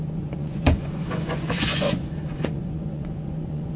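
Inside a car cabin, a steady low hum runs under a sharp click about a second in, followed by a short hissing slide lasting under a second, like an overhead sunroof or its shade being worked from the roof console.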